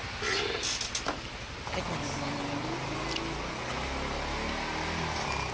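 A motor vehicle's engine running with a steady low drone, with a few light clicks from cardboard packaging being handled.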